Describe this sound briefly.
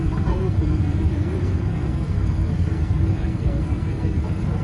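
Cabin noise of a Boeing 787-8 taxiing after landing: the steady low rumble of its GEnx-1B engines at idle with a steady hum, and passengers talking in the background.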